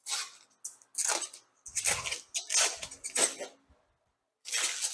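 Protective plastic film being peeled back from the edge of a tinted golf-cart windshield panel in a series of short, hissy pulls, about seven in all.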